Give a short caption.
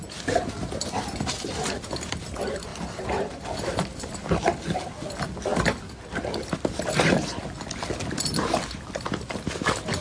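Two Presa Canario dogs wrestling in play, a run of irregular short scuffles mixed with brief dog vocal noises. It is rough play, not a fight.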